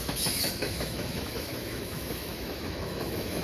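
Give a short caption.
CN freight train's cars, centerbeam flatcars loaded with lumber, rolling past at speed: a steady heavy rumble of steel wheels on rail, with a few brief high squeals from the wheels.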